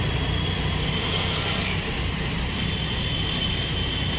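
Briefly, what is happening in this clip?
Auto-rickshaw engine running steadily, heard from inside its open cabin as it drives through city traffic. Under it lies a constant rumble of road and traffic noise.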